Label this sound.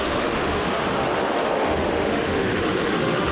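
creek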